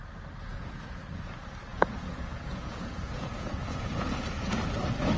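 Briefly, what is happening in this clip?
A vehicle driving slowly over rough grassy ground, a low engine and tyre rumble that grows louder as it comes closer.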